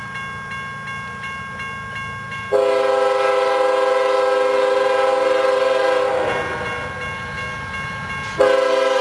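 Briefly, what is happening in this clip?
Freight train of tank cars rolling past close by, a steady rumble and clatter of wheels on rail. After a cut, a diesel locomotive's air horn sounds a chord in the grade-crossing pattern.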